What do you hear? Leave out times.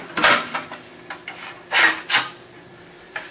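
Sheet-metal cover of a DVR being worked loose and lifted off its chassis: scattered light clicks and knocks of metal.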